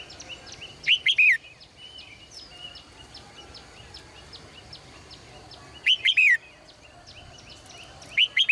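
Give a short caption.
Caged red-whiskered bulbul calling.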